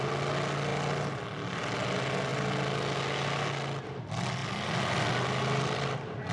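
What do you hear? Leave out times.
Demolition derby trucks' engines running loud and revving, with the level dipping briefly several times as throttles are let off.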